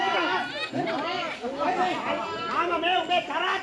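Speech only: performers' voices talking on without a break through the whole stretch.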